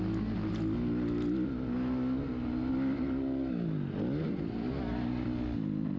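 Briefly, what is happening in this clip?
Motocross dirt bike engine revving hard and easing off over and over.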